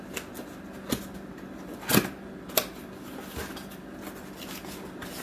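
Cardboard box and packaging being opened and handled: scattered light rustles and taps, with two sharper knocks about two and two and a half seconds in.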